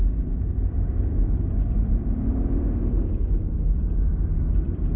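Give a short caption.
A vehicle driving at a steady speed on an open road, heard from inside the cabin: a steady low engine and road rumble.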